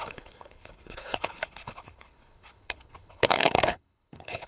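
Close handling noise from a handheld camera: scattered clicks and scratches, with a louder rustle about three and a half seconds in that cuts off suddenly, then more light clicks.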